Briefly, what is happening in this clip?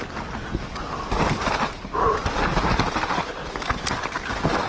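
Mountain bike descending a rough dirt trail: tyres rolling and skidding over dirt, stones and roots, with the chain and frame rattling and knocking over every bump.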